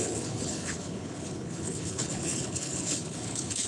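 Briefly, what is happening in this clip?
Dry sand-cement chunks crumbled and snapped apart by hand over loose powder: irregular sharp crunches and crackles over a steady gritty rustle.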